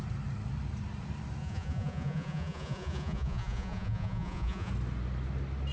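A motor vehicle's engine running close by, a steady low rumble that grows louder about three seconds in.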